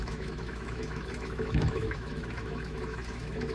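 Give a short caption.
Kitchen faucet running into a sink, with a few short knocks.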